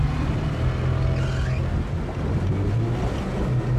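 Off-road 4x4's engine working hard, its revs rising and falling several times.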